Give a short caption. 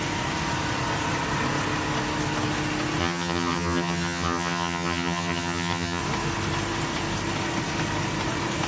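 Breathable PE film extrusion and winding line running: a steady machine hum and hiss from its motors and rollers, with a few steady tones.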